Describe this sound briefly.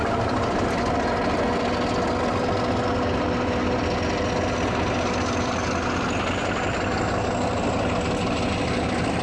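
English Electric Class 50 diesel locomotives running under power, giving the hoover-like whine the class is known for over a steady engine drone.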